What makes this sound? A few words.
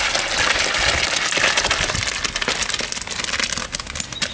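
pouring liquid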